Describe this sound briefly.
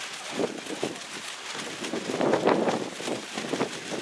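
Outdoor background noise: wind on the microphone and indistinct crowd sound.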